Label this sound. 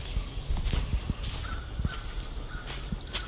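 bird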